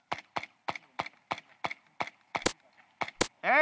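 Airsoft gun firing single shots in steady succession, about three a second, each a sharp crack. Two louder cracks come near the end.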